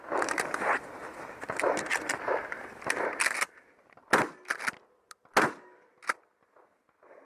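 Mossberg 590 pump-action shotgun fired twice, about a second and a quarter apart, with smaller clacks after each shot that fit the pump being worked. Before the shots, a few seconds of rustling and clicking handling noise.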